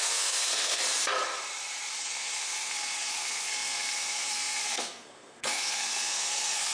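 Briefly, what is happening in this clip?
Ahcon automatic tyre inflation station blowing compressed air into a car tyre.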